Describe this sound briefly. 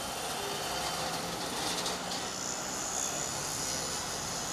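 Steady street traffic noise with the murmur of people talking in the background.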